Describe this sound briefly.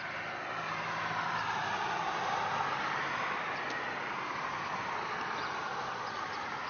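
A vehicle passing by.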